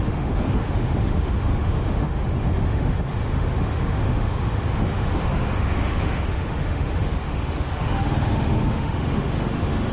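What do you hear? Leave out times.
Steady wind buffeting on the microphone over the engine and tyre noise of a vehicle driving along a dusty unpaved road.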